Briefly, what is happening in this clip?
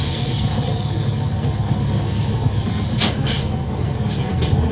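Inside a NABI 40-SFW transit bus.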